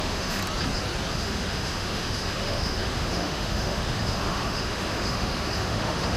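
An insect chirping in short, evenly spaced pulses about twice a second, over a steady low outdoor rumble.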